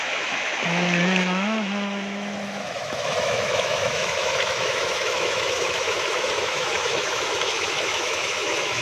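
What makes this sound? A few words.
river water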